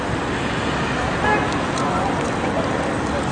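City street ambience: steady road-traffic noise with the voices of people in the crowd, and a short high-pitched sound about one and a half seconds in.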